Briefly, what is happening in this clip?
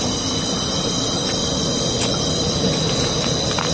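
Steady night chorus of crickets and other insects, several high-pitched trills held on even tones, with a few faint clicks.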